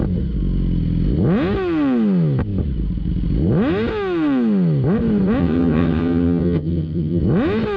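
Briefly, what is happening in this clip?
2014 BMW S1000RR's 999 cc inline-four through an Akrapovic full-system exhaust, idling steadily.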